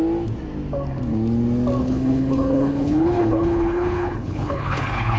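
BMW E36 Compact's 2.8-litre straight-six revving hard under load, heard from inside the cabin: the pitch climbs, drops sharply just before half a second in, climbs again and falls away near the end.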